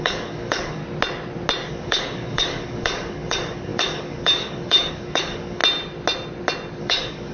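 Light, even taps of a cross-peen hammer on a hot steel leaf resting on an anvil, about two blows a second, each with a short metallic ring and a low anvil ring carrying between blows. The overlapping light blows are texturing the hot oak leaf, just enough to leave an impression without moving the metal.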